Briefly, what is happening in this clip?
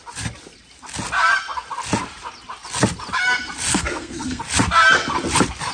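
Chickens clucking in repeated short calls, with scattered sharp knocks mixed in.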